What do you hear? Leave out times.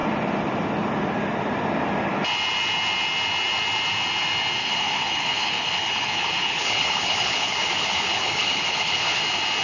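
F-86 Sabre jet fighter's turbojet engine running with a steady rushing roar and a high whine.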